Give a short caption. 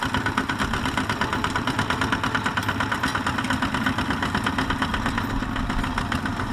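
Single-cylinder diesel engines of two-wheel walking tractors chugging with a rapid, even knocking beat as they pull loaded trailers.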